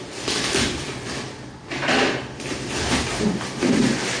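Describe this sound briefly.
Plastic bags rustling and jars bumping as bagged jars are shifted around inside a cardboard box, in several short bursts.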